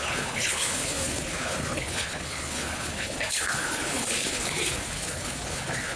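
Close-up eating sounds: rice and fish curry squished by hand on a steel plate, then wet chewing with a couple of sharp mouth smacks a little past the middle.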